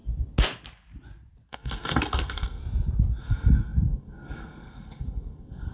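A single shot from an Anschutz 1761 .22 LR rimfire rifle, a sharp crack about half a second in. About a second later comes a quick run of metallic clicks as the bolt is worked to eject the case.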